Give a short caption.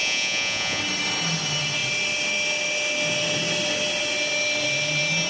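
Laguna Swift CNC router cutting 1/2-inch plywood: a steady, high spindle whine over the rush of the cut. Under it the machine's drive motors hum, holding one pitch for long stretches.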